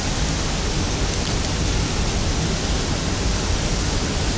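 Portable gas camp stove burner running under a pot of boiling crab legs, an even, steady rushing hiss with no swells.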